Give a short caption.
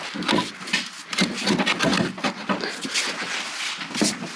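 A steel pry bar knocking and scraping against the sheet-metal hood of a 1948 Silver King tractor as it is levered at a bent lip: irregular metal scrapes with a few sharper clanks among them.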